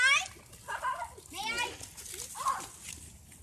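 Children's excited voices: a high squeal right at the start, then more shrieks and calls.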